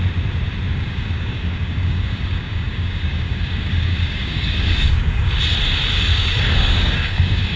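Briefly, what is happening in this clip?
Wind rushing over a helmet-mounted camera's microphone during a parachute descent under an open canopy, a steady low rumble with a brighter hiss that swells and eases several times.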